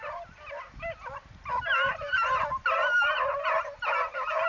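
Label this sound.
beagle pack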